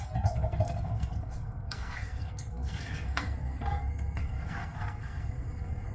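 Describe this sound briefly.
A silicone spatula stirring ash gourd pieces through thick yogurt gravy in a stainless steel pan, with wet squelching and light scraping, over a steady low rumble.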